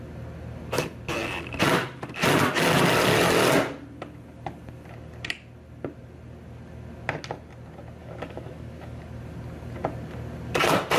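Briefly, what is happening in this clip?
DeWalt 20V cordless driver spinning a 1/2-inch socket to run down and tighten the nuts on a bench vise's mounting bolts. It runs in spurts with short clicks and knocks between them.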